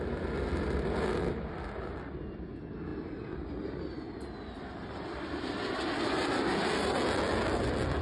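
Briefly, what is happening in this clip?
Fighter jet flying past overhead.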